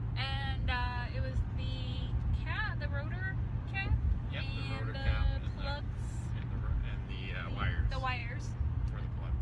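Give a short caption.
Steady low rumble of a Ford F-350 pickup's engine and tyres heard from inside the cab while driving, with talking over it.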